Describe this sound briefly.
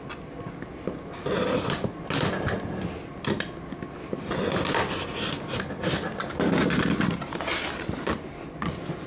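Razor knife scoring a clear plastic face shield along a metal straight edge.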